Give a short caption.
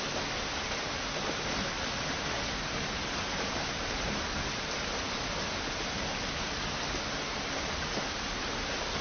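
Steady rain falling as an even hiss.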